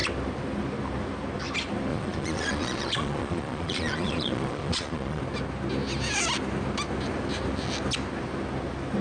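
White budgerigar chattering softly in short high chirps, with several sharp kissing smacks, the loudest about five seconds in, over a steady low hum.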